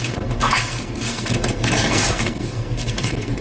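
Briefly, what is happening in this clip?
Aluminium foil crinkling in a series of bursts as it is wrapped around a pan.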